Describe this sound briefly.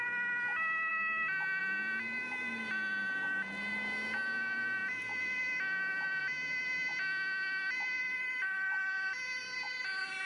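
German ambulance two-tone Martinshorn siren alternating high and low notes over traffic noise.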